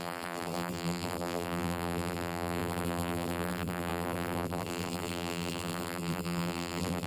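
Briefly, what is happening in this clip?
Multirotor drone's electric motors and propellers buzzing, heard from a camera mounted on the drone, over a steady rushing noise.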